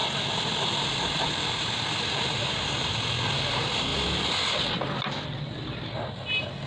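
Oxy-fuel cutting torch hissing steadily as it cuts through steel plate. The hiss drops away about four and a half seconds in, followed by a single sharp click.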